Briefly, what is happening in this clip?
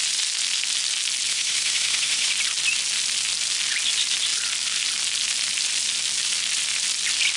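Steady hiss of falling, splashing water.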